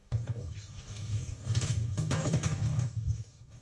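Kitchen tap running into a stainless-steel sink, starting about a third of a second in and shutting off about three and a half seconds in.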